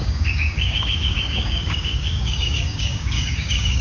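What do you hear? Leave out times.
Outdoor ambience of a high, steady insect drone with some bird chirps, over a constant low rumble.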